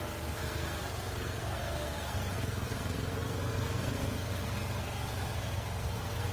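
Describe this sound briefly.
Off-road vehicle engine idling steadily.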